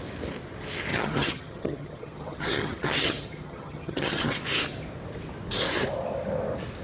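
Plastic slicker brush rasping through a cat's fur in about five short, scratchy swishes, with a few sharp clicks in between.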